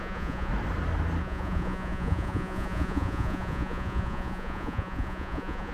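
City street traffic noise, steady, with one motor vehicle's engine hum standing out from about a half to four seconds in.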